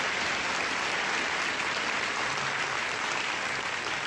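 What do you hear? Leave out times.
A large seated audience applauding.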